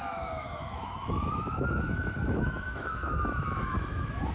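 Fire engine siren on a slow wail: falling at first, rising again about a second in, holding, then dipping and starting to rise once more near the end. Traffic and engine rumble run underneath.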